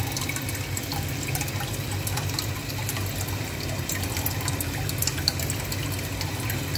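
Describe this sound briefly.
Aquarium filters and aeration running: water trickling and bubbling with small drips, over a steady low hum.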